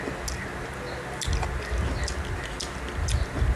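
Close-miked chewing of ripe Indian mango slices, with about six sharp wet mouth clicks and smacks spread through the chewing.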